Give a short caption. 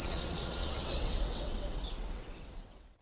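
A short recording of birdsong played in a loop.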